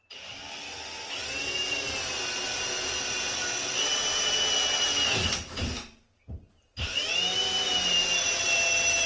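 AEG cordless drill running with its bit boring into drywall, in two long runs: the first stops just before the middle, a short blip of the trigger follows, then the second run starts about a second later and carries on.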